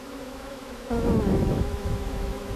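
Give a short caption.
A swarm of honey bees buzzing close up as a steady hum.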